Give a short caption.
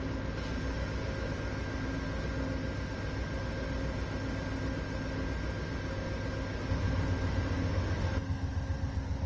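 Amtrak GE Genesis diesel locomotive running with a steady hum made of several constant tones.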